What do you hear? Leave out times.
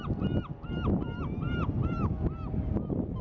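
Gulls calling.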